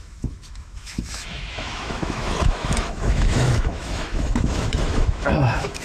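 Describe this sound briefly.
Hands-on work under a backhoe's transmission: scattered knocks and clinks of parts and tools against metal, with shuffling.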